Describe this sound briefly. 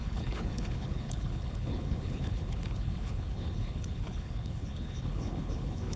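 Steady low wind rumble on the microphone.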